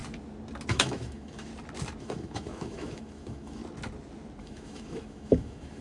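Rummaging through a bag: soft rustling and small handling clicks, with a sharp click about half a second in and a single knock about five seconds in.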